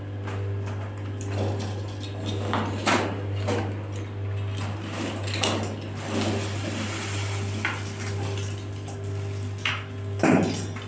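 Scattered light clicks and knocks of a lory's feet and beak on its wire cage bars, wooden perches and hanging toys as it clambers about, with a louder knock near the end. A steady low hum lies underneath.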